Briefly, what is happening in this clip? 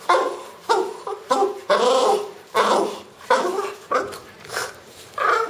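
French bulldog vocalizing with a rubber toy held in its mouth.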